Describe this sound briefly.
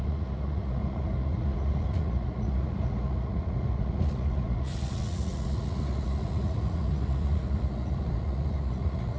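Steady low road and engine rumble heard inside a moving Greyhound coach at speed.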